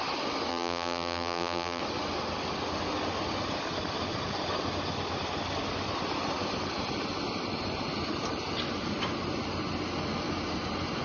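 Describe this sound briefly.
Caterpillar 320D hydraulic excavator's diesel engine running under load as it digs a pile of dirt, with a few sharp knocks from the working machine.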